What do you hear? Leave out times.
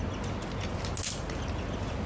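Dry twigs and thin branches being snapped by hand and rustling as they are packed into a tandoor.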